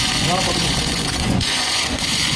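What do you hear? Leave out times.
MIG welding arc burning steadily as wire feeds into the weld, a continuous crackling hiss with no breaks.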